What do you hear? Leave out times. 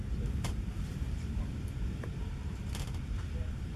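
Steady low rumble of a moving railway carriage heard from inside, its wheels running on the track, with a few sharp clicks scattered through it.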